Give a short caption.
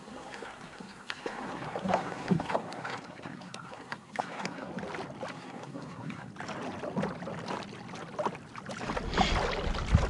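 Canoe paddle strokes.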